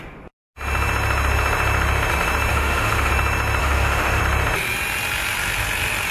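Bosch GBH 2-18 RE rotary hammer drill running, boring 8 mm holes into a tiled wall. There is a short burst, a brief break about half a second in, then steady drilling with a high whine. The drilling changes about four and a half seconds in and winds down with a falling whine near the end.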